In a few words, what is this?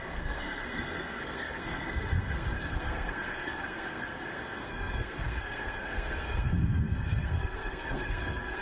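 train wheels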